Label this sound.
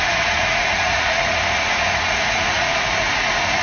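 belt grinder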